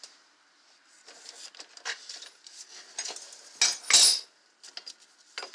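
Metal hand tools clinking and scraping as a wrench is worked onto a nut on a car's front suspension knuckle: a run of sharp metallic clicks, with a louder clatter about four seconds in.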